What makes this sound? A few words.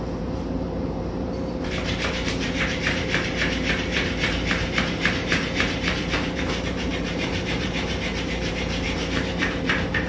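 cat toy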